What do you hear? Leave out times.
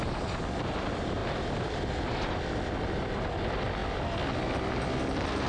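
KTM Duke 200's single-cylinder engine running steadily at cruising speed, heard from the rider's position under a heavy rush of wind on the microphone.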